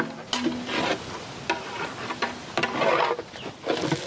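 A flat metal paddle stirring a large pot of freshly added chopped carrots, green beans and potatoes in hot masala: the vegetables scrape and shift with a sizzle, and the paddle knocks sharply against the metal pot about three times.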